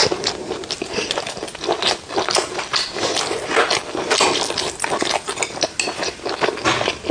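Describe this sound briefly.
Close-up chewing of braised meat: irregular sharp smacks and clicks of the mouth and teeth working through the food.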